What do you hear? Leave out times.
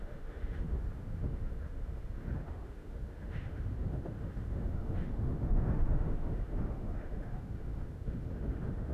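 Carbon recumbent trike, pedalled with its motor switched off, rolling over brick paving.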